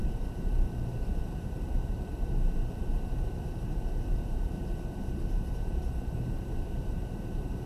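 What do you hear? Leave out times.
Graphite pencil shading back and forth on paper on a desk: a continuous rough rubbing that flutters with each quick stroke.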